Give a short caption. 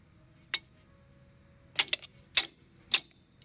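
A series of about eight sharp clicks or knocks at irregular intervals, some in quick pairs, over low steady background noise.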